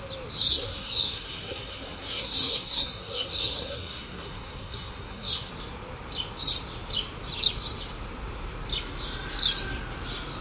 Saint-Martin-de-Nigelles, France - The sparrows farm
Just near a farm, sparrows shouting. Rural atmosphere, cars, tractors, planes.